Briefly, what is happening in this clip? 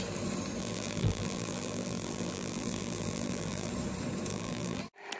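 Egg and spinach frying gently in a nonstick pan, a soft sizzle.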